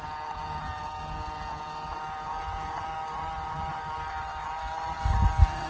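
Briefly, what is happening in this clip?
Battery-powered toy iron's small motor buzzing steadily as it runs.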